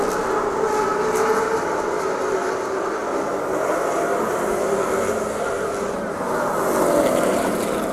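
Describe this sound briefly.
Race car engine running at racing speed, its pitch rising and falling without a break.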